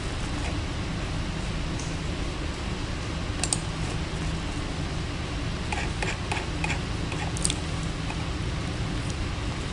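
Steady low room hum with a few faint mouse and keyboard clicks, several of them close together about six seconds in.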